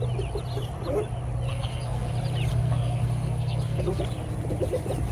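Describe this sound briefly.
Muscovy ducklings peeping: many short, falling high peeps throughout, with short lower calls from adult birds now and then, over a steady low hum.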